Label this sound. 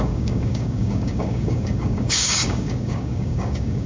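refrigerant hiss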